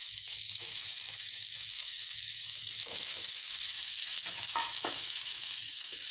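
Leftover cooked rice frying with onion and peas in a pan, the oil sizzling steadily. A few scrapes and knocks of a spatula come about two and a half to four and a half seconds in as the rice is stirred.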